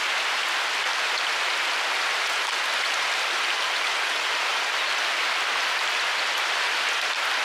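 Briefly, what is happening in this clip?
Steady water noise, an even hiss with faint scattered ticks, from water on or around the river's surface.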